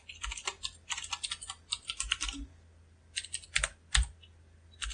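Computer keyboard typing: quick runs of keystrokes, a short gap near the middle, then a few separate, louder keystrokes.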